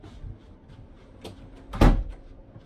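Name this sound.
person moving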